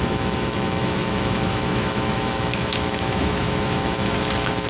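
Steady electrical hum and hiss of a sound system, with an uneven low rumble underneath. A few light clicks come in the second half, and a sharper knock near the end.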